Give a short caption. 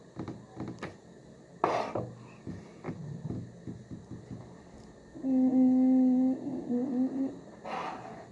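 A person humming.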